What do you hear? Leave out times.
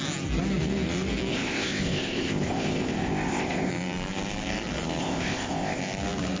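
Several modified underbone motorcycles racing on a dirt track, their engines revving up and down in overlapping, wavering tones as they pass.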